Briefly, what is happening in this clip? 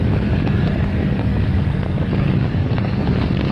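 Kawasaki ER-6n's 649 cc parallel-twin engine pulling the bike along at road speed.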